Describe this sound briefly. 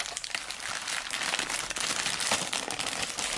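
Cardboard figure box and plastic packaging being handled and opened.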